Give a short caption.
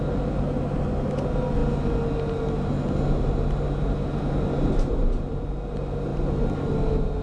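Alstom Citadis tram running, heard inside the passenger saloon: a steady low rumble and hum, with the traction motors' whine rising and falling as the tram changes speed.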